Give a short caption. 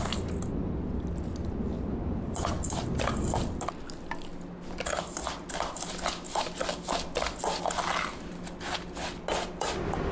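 Kitchen prep sounds.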